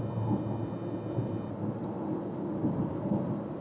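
Steady low rumble of road and tyre noise inside the cabin of a moving car.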